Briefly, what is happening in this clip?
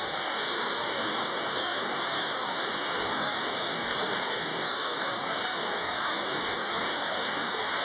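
Jet hearse's turbine engine running with a loud, steady rushing noise.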